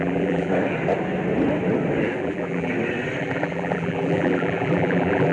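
Several motocross bikes' engines running hard together, their overlapping pitches rising and falling with the throttle.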